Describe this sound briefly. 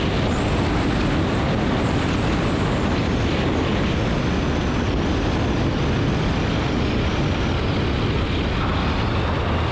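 Weight-shift ultralight trike's engine and pusher propeller running steadily, mixed with heavy wind rush on the wing-mounted microphone.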